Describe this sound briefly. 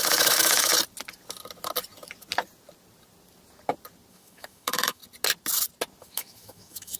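Hand-work noises on a workbench.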